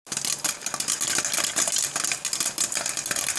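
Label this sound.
keyboard typing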